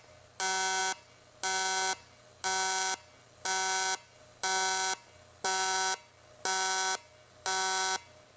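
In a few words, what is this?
TIG welder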